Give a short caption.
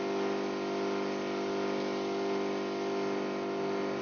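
Thibaut bridge saw's large diamond disc blade running through a granite slab under water spray.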